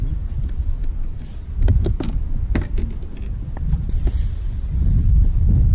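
Low rumble of wind on the microphone. A few sharp knocks come about two to three seconds in, and a short hiss follows just after four seconds.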